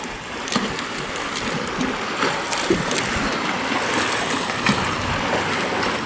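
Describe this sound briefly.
Choppy lake water lapping and splashing against the hull of a plastic kayak: a steady wash with scattered small clicks and knocks.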